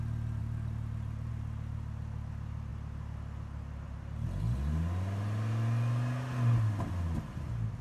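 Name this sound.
truck exhaust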